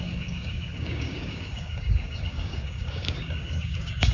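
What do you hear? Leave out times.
Outdoor walking ambience: a low wind rumble and handling noise on a phone microphone.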